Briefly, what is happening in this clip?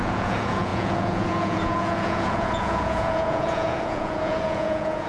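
A man straining with sustained effort-groans and grunts while bending a steel wrench by hand.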